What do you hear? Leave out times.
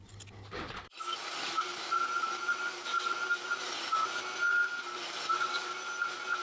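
Light scraping and clicking as a small hand tool picks at the tufted rug's pile.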